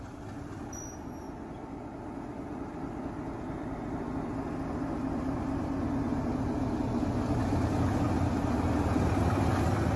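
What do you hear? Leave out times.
Diesel locomotive passing under power.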